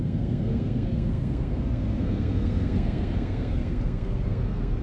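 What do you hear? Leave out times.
Car wash tunnel blower dryers running, heard from inside the car as it passes through them.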